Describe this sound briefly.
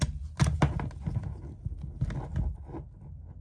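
Irregular clicks and knocks of a small tool and gloved hands tightening the terminal nuts on a voltage-sensing split charge relay and handling the relay and its cables, in clusters with quieter gaps between.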